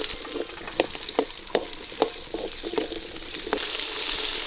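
Whole shallots and garlic cloves frying in hot oil in an aluminium pot: a steady sizzle with many short, irregular crackles and pops.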